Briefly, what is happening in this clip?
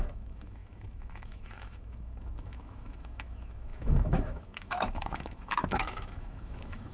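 Car tyre slowly rolling over and crushing small plastic objects and tubes on asphalt, giving a series of sharp cracks, clicks and crunches.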